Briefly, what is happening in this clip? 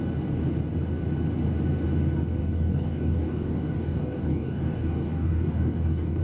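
Jet airliner in flight heard from inside the passenger cabin: a steady, even roar of engine and airflow, heaviest in the low rumble, with a faint steady whine on top.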